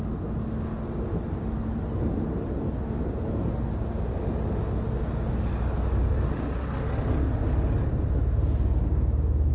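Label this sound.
truck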